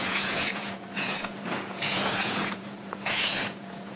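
Felt-tip marker drawn across flip-chart paper in five strokes, each under a second long, with short gaps between.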